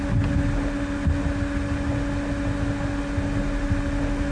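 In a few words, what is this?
electrical hum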